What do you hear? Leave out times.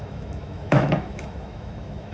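Spoon, scoop and tin tapping against a plastic jug while formula milk is mixed.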